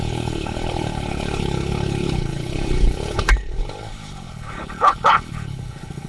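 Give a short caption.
Honda Win motorcycle engine running under load as the bike climbs a steep, slippery dirt track.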